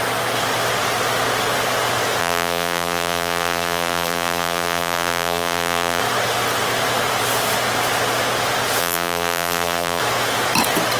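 Steady room tone: a low, even hiss with a faint hum, broken only by a few faint clicks in the second half.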